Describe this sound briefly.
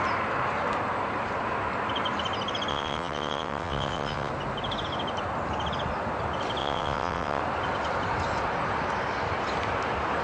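Steady outdoor rumble and hiss.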